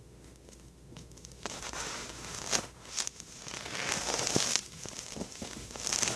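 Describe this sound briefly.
Kitten playing with a string and a plush toy on carpet.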